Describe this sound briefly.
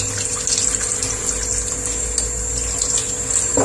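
A tap running into a sink while a toothbrush scrubs the bloodline out along the backbone of a gutted fish, with small scattered scrubbing ticks and splashes.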